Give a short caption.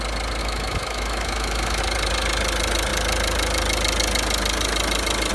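Citroën C-Elysée engine idling steadily under the open bonnet, heard close up in the engine bay.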